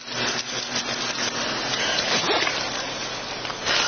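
Rustling and scraping close to a body-worn camera's microphone, with light metallic clinks like handcuffs or keys being handled.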